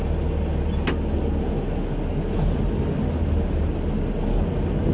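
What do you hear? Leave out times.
Heavy diesel engine of a crane running steadily while it holds a lattice boom section on the hook.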